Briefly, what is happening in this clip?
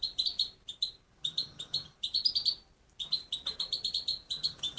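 A female goldfinch repeating the same single phrase again and again.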